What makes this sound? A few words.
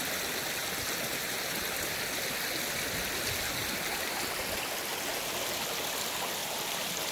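stream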